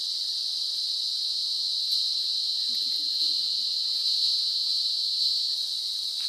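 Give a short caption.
Steady, high-pitched chorus of insects droning without a break.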